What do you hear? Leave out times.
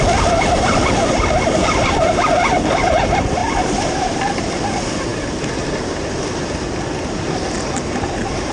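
Ocean surf washing and breaking over the rocks of a jetty, with wind buffeting the microphone.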